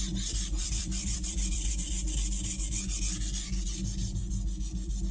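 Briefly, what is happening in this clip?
Stainless chef's knife blade stroked rapidly back and forth by hand on the fine side of a Norton Crystolon silicon-carbide bench stone, polishing out the coarse-side scratch marks and raising a burr. The steady gritty scraping goes on almost without a break.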